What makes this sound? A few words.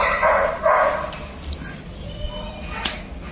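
dog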